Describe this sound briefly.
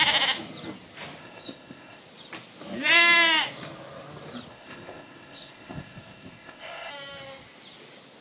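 Three short bleat-like calls from a farm animal.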